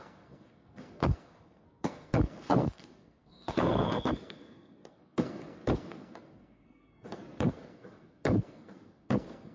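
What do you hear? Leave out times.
Aerial fireworks going off.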